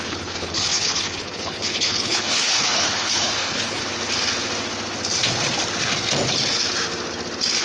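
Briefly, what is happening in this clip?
An engine running steadily under repeated scraping strokes of shovels and rakes through wet concrete.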